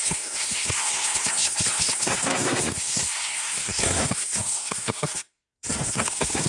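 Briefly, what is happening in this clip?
Compressed-air blow gun blasting oil-soaked sawdust out of a chainsaw's carburetor and air-filter compartment: a loud, rough, crackling hiss. It comes in three blasts.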